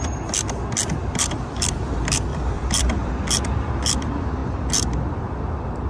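Socket ratchet with an extension clicking on its back strokes, about twice a second, while a battery cable terminal bolt is tightened. The clicking stops about four and a half seconds in.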